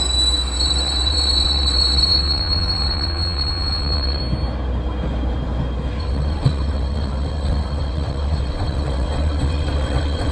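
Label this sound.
train wheels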